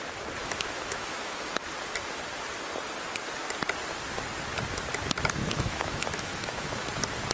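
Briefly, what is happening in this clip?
Light spring rain falling steadily, with many sharp ticks of single drops striking close by.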